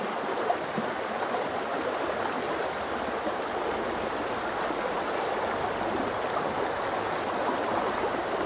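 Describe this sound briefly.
Shallow stream running steadily over stones and gravel, an even rushing and rippling of water.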